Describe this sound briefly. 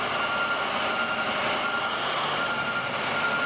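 Liebherr T 284 mining haul truck: a steady high-pitched tone over a low hum.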